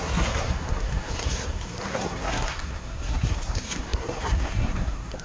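Kayak paddling: a double-bladed paddle dipping and splashing in river water with each stroke, over a low, uneven rumble of wind on the microphone.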